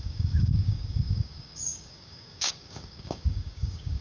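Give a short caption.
Outdoor nature sound.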